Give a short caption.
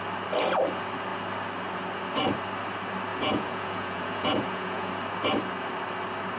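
1 kW Yaskawa AC servo motor making repeated short back-and-forth positioning moves during the drive's auto-tuning gain search, with a brief whine at each move.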